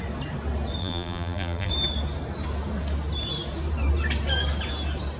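Eastern spinebill calling: a string of short, high piping notes, with a quicker cluster of notes about two-thirds of the way in, over a steady low rumble.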